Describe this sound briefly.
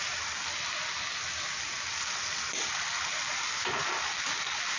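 Chicken feet frying in a pan, a steady sizzle.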